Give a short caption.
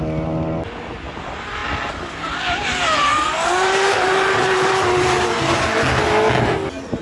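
Drift cars on a race circuit.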